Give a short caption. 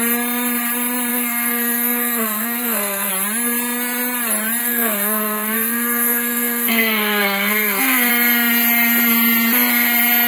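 High-speed rotary tool with a rubber abrasive wheel running steadily, polishing rust off a ratchet wrench's steel drive gear and head. Its whine sags and wavers in pitch at moments as the wheel is pressed into the metal.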